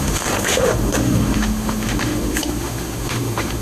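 Close-miked biting into a fresh strawberry and chewing it, with scattered small wet clicks.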